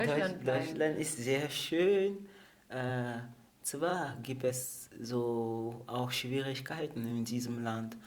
FUgE, Hamm, Germany - Marie-Claire interviews Bristol...
Marie Claire NIYOYITA, from “Zugvögel” Rwanda, interviews Bristol TEDJIODA, from Friedahouse International Cameroon during a workshop with radio continental drift. Both of them belong to the first group of young volunteers from the Global South hosted in Germany as guests of local NGOs. The “Reverse” Programme was initiated by Engagement Global together with a network of local sister-organisations, an effort to bring the “North-South-Dialogue” to local people and their organisations on the ground.
The complete playlists is archived here: